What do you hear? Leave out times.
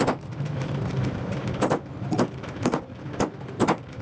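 Quick runs of sharp metallic taps and clicks from a goldsmith's hand tools working gold at the bench, several strikes at a time with short irregular pauses between the runs.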